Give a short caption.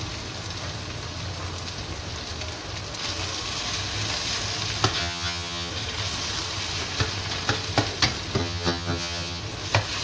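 Yellow noodles sizzling as they are dry stir-fried in a wok, with no water added, while a spatula stirs and tosses them. Sharp clicks of the spatula against the pan are scattered throughout.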